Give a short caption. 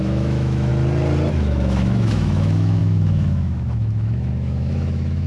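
Ultra4 off-road race car engine revving hard under load, its pitch rising and falling again and again as the car works up a muddy track.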